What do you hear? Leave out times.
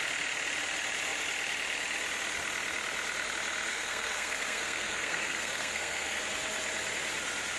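Band sawmill running as the band saw cuts through a teak log.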